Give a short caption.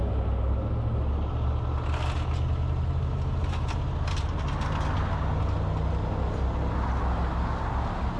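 Heavy rotator tow truck's diesel engine running steadily to drive the boom's hydraulics as the load is swung.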